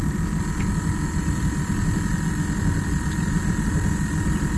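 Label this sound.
cast net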